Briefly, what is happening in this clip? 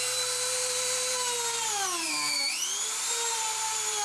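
Dremel rotary tool running at high speed and cutting into an ATV tire's rubber and steel belts close to the rim. Its whine sags in pitch and recovers again and again as the tool bogs under load.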